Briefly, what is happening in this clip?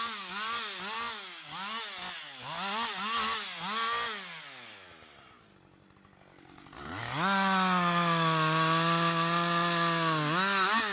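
Husqvarna 560XP two-stroke chainsaw limbing a felled tree.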